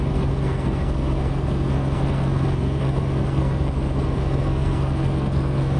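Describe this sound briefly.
Helicopter cabin noise heard from inside the cockpit: a loud, steady drone of engine and rotor with a strong low hum.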